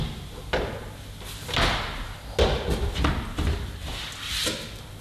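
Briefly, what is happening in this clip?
A climber's hands and climbing shoes hitting and slapping the holds of an overhanging bouldering wall: irregular sharp knocks and thuds.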